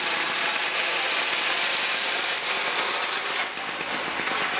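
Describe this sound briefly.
An engine running steadily at a constant speed, loud and close, with a fast even pulsing and no revving.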